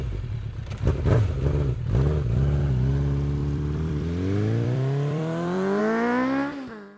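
Motorcycle engine revving: a few rough, clattering blips, then a steady note that climbs in pitch as it accelerates, drops suddenly near the end and fades out.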